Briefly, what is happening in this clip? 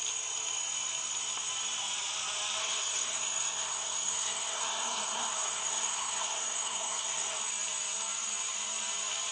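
Quadcopter's electric motors and propellers running: a steady high whine and buzz whose pitch wavers as the throttle changes.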